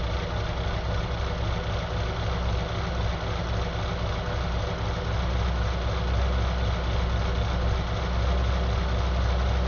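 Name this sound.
car engine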